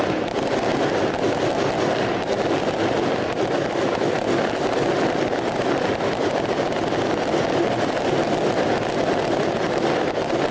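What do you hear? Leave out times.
Taiwanese beehive fireworks (蜂炮) going off: a tower of small bottle rockets and firecrackers firing in a dense, unbroken barrage that holds steady throughout.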